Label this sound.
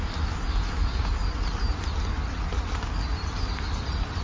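birds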